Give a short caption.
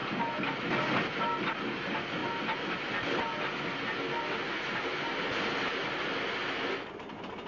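Steam train running: a loud hissing rumble that drops suddenly to a quieter rattle of wheels clicking over rail joints.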